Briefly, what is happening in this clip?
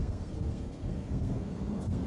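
Thunder rumbling over steady rain.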